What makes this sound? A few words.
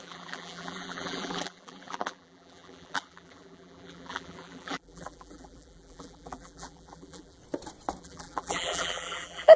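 snow shovel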